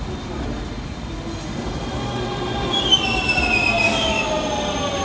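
Tobu 100 series Spacia limited express train slowing as it pulls into the station, over a low running rumble. From about two seconds in, a whine that falls in pitch comes up and grows louder as it brakes.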